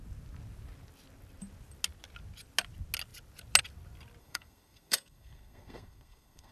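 Metal tent pole sections clicking and clinking as they are pulled apart and folded, about six sharp clicks, the loudest about three and a half seconds in. Wind rumbles on the microphone underneath, strongest at the start.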